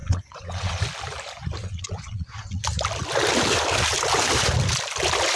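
Water sloshing and splashing as a man wades and works his hands in shallow muddy water, growing louder about two and a half seconds in, over a steady low rumble.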